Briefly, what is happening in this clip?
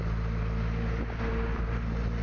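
A road vehicle's engine and road noise heard from inside the cabin while driving.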